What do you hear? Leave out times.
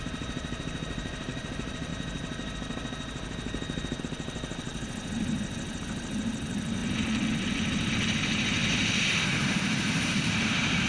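Bell helicopter in flight, heard from inside the cabin: engine and rotor running steadily with a constant whine.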